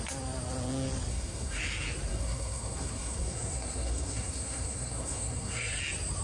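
Insects chirring steadily in a high, evenly pulsing buzz. A sharp click comes under half a second in, and a bird gives two short harsh calls about one and a half and five and a half seconds in.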